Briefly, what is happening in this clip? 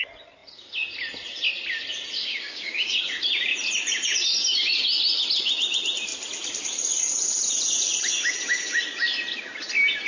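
Jungle babblers calling.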